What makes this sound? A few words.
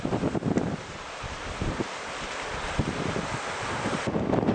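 wind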